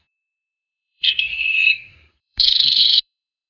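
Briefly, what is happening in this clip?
Ashy tailorbird (Orthotomus ruficeps) calling.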